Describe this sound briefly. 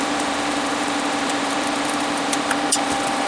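Steady electrical hum of a TIG welding set running.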